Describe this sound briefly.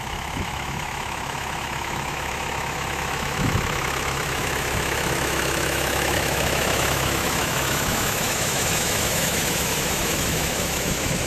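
Mahindra 595 Turbo tractor's four-cylinder diesel engine running steadily as it drags a leveling board through a flooded paddy field, growing louder as it comes close.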